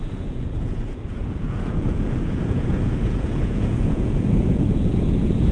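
Airflow buffeting the camera's microphone in paragliding flight: a steady low rumbling wind noise that grows slowly louder.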